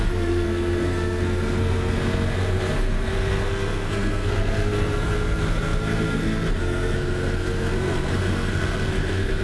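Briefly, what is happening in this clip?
Land-speed streamliner's engine pulling at full throttle, heard from inside the cockpit, its pitch climbing slowly and steadily as speed builds.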